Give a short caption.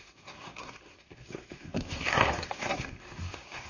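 Paper being handled.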